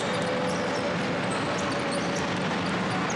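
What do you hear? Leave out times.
Live sound of an indoor basketball game: the ball bouncing on the hardwood court amid shouting voices from players and spectators, echoing in the gym hall.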